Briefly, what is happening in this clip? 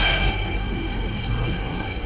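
Outdoor background noise, a steady low rumble with a few faint, brief bird chirps.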